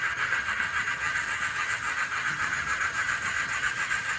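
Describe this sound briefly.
N scale model trains running on the track.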